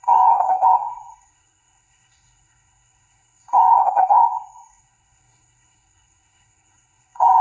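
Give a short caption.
Zebra dove (perkutut) cooing.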